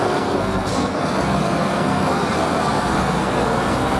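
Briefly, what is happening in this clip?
Concrete mixer truck's heavy diesel engine running as the truck drives past, a loud, steady rumble with a low engine hum.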